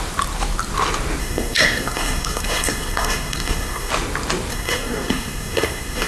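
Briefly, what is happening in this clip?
Close-miked chewing of aloe vera: irregular wet clicks and crunches.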